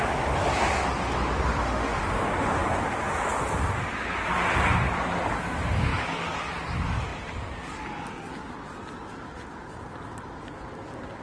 Sounds of a busy road